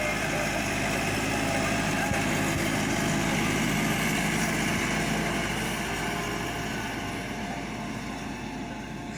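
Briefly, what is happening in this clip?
Massey Ferguson tractor's diesel engine running steadily under load while pulling a disc harrow through dry soil.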